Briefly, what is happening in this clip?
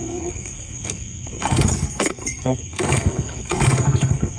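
Honda Spree's small two-stroke scooter engine stumbling and struggling to idle.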